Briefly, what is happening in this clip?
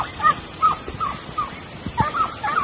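A pack of hunting hounds baying faintly on the trail of a roe deer.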